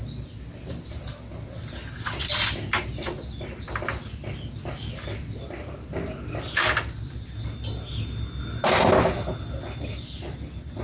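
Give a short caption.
Small birds chirping and twittering.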